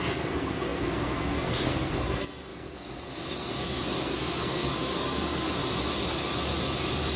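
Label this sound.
electric motor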